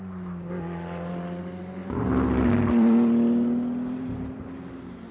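BMW M4 GT3's 3.0-litre twin-turbo straight-six (P58) running at speed on track. It swells to its loudest a little over one and a half seconds in as the car goes by, then fades. A second pass starts building near the end.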